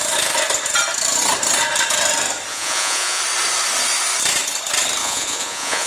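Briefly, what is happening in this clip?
Electric demolition hammer on a wheeled trolley running continuously, its wide chisel blade hammering under floor tiles and breaking them loose from the concrete. The hammering dips briefly a few times.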